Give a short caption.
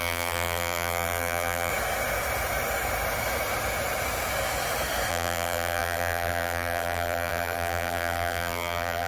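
Small travel hair dryer blowing steadily on its cool-shot setting, a continuous rush of air.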